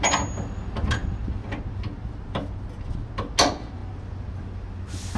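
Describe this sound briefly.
Irregular sharp metal clinks and knocks of a wrench and bolt being worked at a pickup's panhard bar mount.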